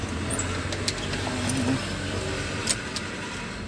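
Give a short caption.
Steady low hum and hiss from a powered-on amplifier setup, with a few sharp clicks as its front-panel knobs are handled.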